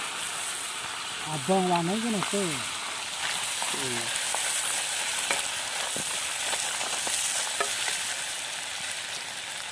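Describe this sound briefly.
Crabs frying in a hot iron wok over a wood fire.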